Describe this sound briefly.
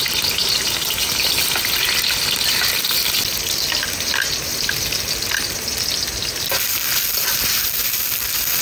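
A pan of squid and rice vermicelli frying.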